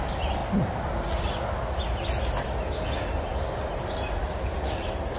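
Footsteps crunching on dry leaf litter and dirt along a woodland trail, at a steady walking pace of about one step a second.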